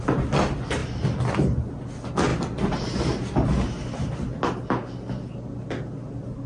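A string of light knocks and clicks, with brief fabric rustling in the middle, from a cat wand toy being picked up off the bedding and handled.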